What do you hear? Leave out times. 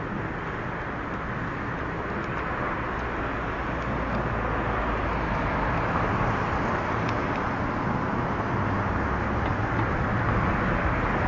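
Steady road traffic noise.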